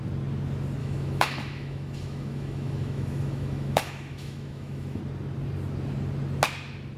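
Baseball bat striking pitched balls in a batting cage: three sharp cracks of contact, a little over two and a half seconds apart, over a steady low hum.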